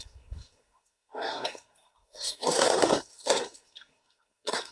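A person slurping soupy rice noodles: several wet sucking slurps with short pauses between, the longest and loudest about halfway through.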